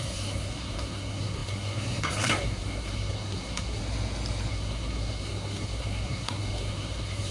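Steady low room hum, with handling noise from a micro-USB charging cable being fitted to a small plastic action camera: a brief rustle about two seconds in and a few small clicks later.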